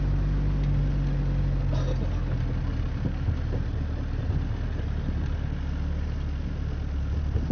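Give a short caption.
Engine of an open 4x4 jeep running steadily as it drives over rough, rocky ground.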